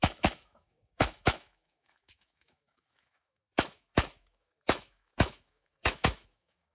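Handgun fired in quick pairs of shots: two pairs, a pause of about two seconds, then three more pairs, ten shots in all.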